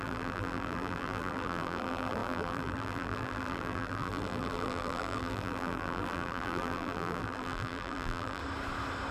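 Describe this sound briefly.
Jet ski engine running at a steady speed, holding one constant pitch over a broad rush of noise.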